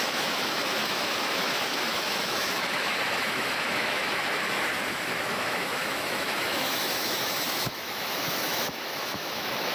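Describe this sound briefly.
Torrential rain pouring down onto a fish pond and its embankment: a loud, steady rush that swells and eases.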